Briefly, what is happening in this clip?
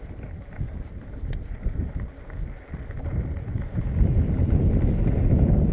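2019 Marin Bobcat Trail 5 hardtail mountain bike rolling over dirt singletrack: steady tyre rumble with wind buffeting the microphone.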